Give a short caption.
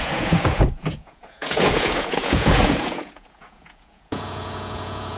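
Gear being loaded into an SUV's cargo area: a plastic storage tote scraping and sliding in two bursts.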